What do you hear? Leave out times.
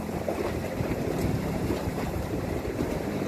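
Wind on the microphone and sea waves washing against the breakwater's concrete blocks, over a low steady hum.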